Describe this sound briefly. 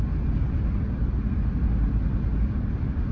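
Loud, steady wind and road noise inside a car moving at highway speed, heaviest in the low rumble.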